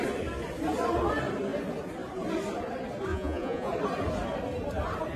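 Crowd chatter: many people talking over one another at once, no single voice standing out.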